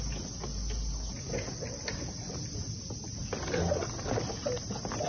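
Footsteps on the wooden boards of a suspension walkway bridge, irregular knocks and creaks setting in about three and a half seconds in, over a steady high hiss.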